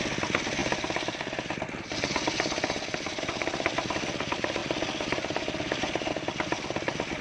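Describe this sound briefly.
Large homemade circular saw bench ripping teak logs, the big blade cutting through the wood under power with a fast, even rattle.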